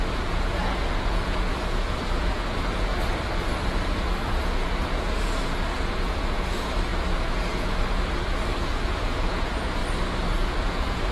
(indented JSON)
{
  "title": "IKEA Taoyuan Store, Taoyuan City - Automatic glass door",
  "date": "2017-07-05 16:23:00",
  "description": "Export, air conditioning, Escalator, Automatic glass door, Traffic sound",
  "latitude": "24.99",
  "longitude": "121.29",
  "altitude": "111",
  "timezone": "Asia/Taipei"
}